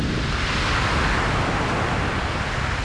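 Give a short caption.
Wind buffeting the microphone with a steady low rumble, over surf washing onto a sandy beach.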